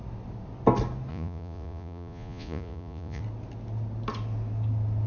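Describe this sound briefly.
Raw whole chickens being set into and moved about in a stainless steel roasting pan.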